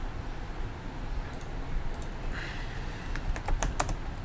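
A few scattered clicks, then typing on a computer keyboard from about three seconds in: a quick run of key clicks over a low steady hum.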